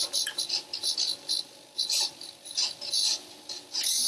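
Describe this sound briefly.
Small hobby servo motors whirring in short, irregular bursts as they tilt a cardboard marble labyrinth, with a couple of sharp knocks, likely the marble rolling and hitting the board's walls.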